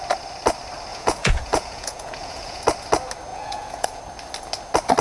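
Airsoft gunfire: a dozen or so sharp, irregular cracks of shots and BBs striking close by, spaced out at first and bunching into a quick flurry near the end.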